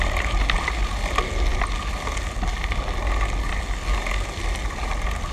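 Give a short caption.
Wind rumbling on the microphone of a camera moving along a bumpy dirt track, over the steady rattle and rolling of the vehicle it is mounted on.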